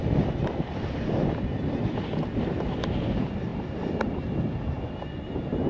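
Wind buffeting the microphone while cycling, an uneven low rumble, with two faint ticks about a second apart near the middle.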